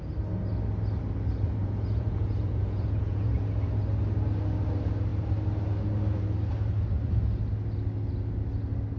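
Steady low engine drone of the Star of Knoxville sternwheel riverboat as it comes in to dock, with faint high ticks repeating about three times a second.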